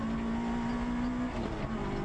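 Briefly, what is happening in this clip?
Peugeot 106 S16's 1.6-litre 16-valve four-cylinder engine, heard from inside the cabin while driven hard on a rally stage, pulling up through the gears with a short drop in pitch at each shift.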